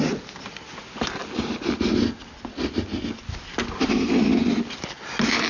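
Plastic squeegee rubbing in repeated strokes over a vinyl decal's application tape on car window glass, pressing the decal down.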